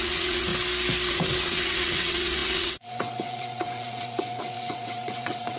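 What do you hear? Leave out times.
Bacon, carrots and onion sizzling in a frying pan while a wooden spatula stirs and scrapes them, with many small scraping ticks and a steady hum underneath.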